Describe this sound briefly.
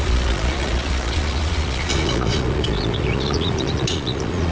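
Chicken simmering and sizzling in a reduced spiced broth in a stainless-steel pan while a metal slotted spatula stirs it, with a few metal clinks against the pan.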